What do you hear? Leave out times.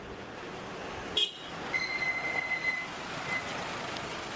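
A distant Airbus A320 airliner's jet engines run at takeoff power as it starts its roll, a steady rumble.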